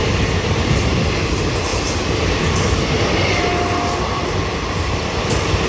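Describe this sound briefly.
Indian Railways WAP-4 electric locomotive and its express coaches running through a station at speed, the wheels rumbling and clattering over the rails.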